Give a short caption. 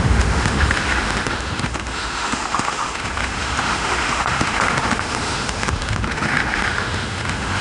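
Mountain bike riding down a rocky trail: tyres rattling and hissing over rock and gravel, with a few sharp knocks from impacts, and wind rumbling on the microphone.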